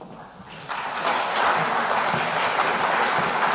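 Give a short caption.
Audience applauding.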